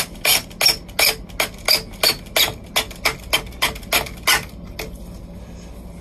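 Cordless drill driver tightening a hose clamp: an even run of sharp clicks, about three a second, that stops about five seconds in once the clamp is tight.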